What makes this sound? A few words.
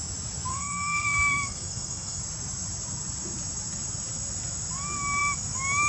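monkey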